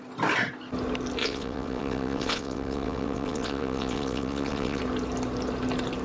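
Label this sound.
faucet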